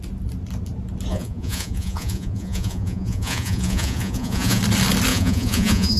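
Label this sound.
crinkle toy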